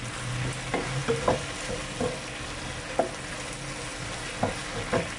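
Broccoli and sliced meat sizzling in a frying pan as a wooden spatula stirs them, with a steady hiss and about half a dozen sharp knocks of the spatula against the pan.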